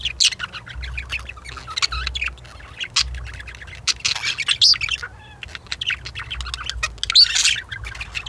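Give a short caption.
English budgerigars chirping and chattering in a steady stream of short, sharp calls, a few of them much louder than the rest.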